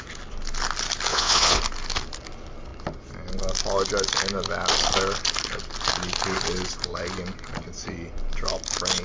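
Foil hockey card pack wrappers crinkling and tearing as packs are ripped open by hand, in irregular bursts with the loudest rip about one and a half seconds in, and cards rustling as they are pulled out.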